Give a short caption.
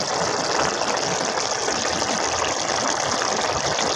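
Fish curry gravy simmering in a steel pan, a steady bubbling hiss.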